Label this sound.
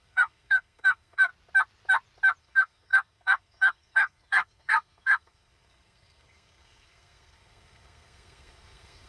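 turkey call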